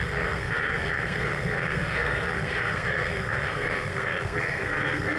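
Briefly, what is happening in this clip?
Steady outdoor background noise.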